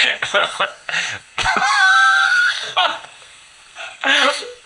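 A person's voice snickering and making non-word vocal sounds, with a high, wavering held note about one and a half seconds in and a sharp click about a second later.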